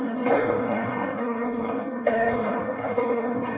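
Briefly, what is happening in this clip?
Six church bells ringing the festive peal (mota) that marks the close of a Maltese feast.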